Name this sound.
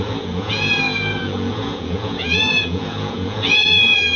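cat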